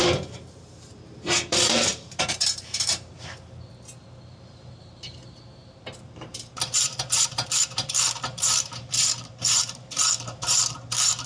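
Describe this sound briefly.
A MIG welder tack-welds an exhaust downpipe.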